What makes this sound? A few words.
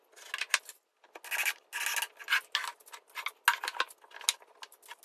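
cordless drill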